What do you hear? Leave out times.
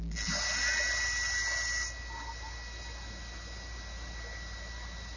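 Jet truck's turbine engine running with a steady high whine and hiss.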